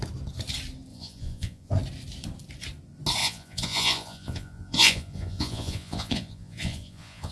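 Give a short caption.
Pieces of grilled chicken being handled and set down on a plastic plate, with more taken from a pan: irregular clicks, knocks and light clatter of food and dishes.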